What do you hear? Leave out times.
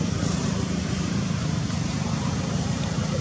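Steady low rumble and hiss of distant road traffic.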